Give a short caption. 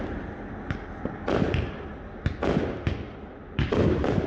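Fireworks display: a rapid, continuous barrage of sharp bangs and pops.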